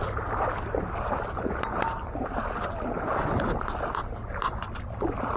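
Shallow seawater sloshing and splashing around the legs of a person wading across a tidal flat, a steady rough wash. A few sharp clicks stand out about one and a half seconds in and again around three and a half to four and a half seconds in.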